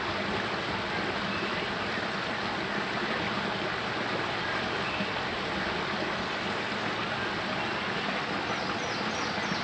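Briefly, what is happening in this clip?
Spring water pouring from a cave mouth down a small rocky cascade into a pool: a steady, even rush of falling and splashing water.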